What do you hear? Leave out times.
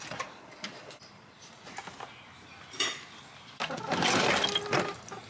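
Plastic storage boxes being lifted off a stack: light clicks and knocks of plastic lids and handles.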